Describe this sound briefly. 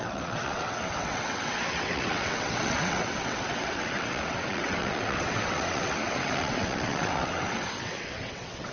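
Small ocean waves breaking and washing up the sand at the water's edge.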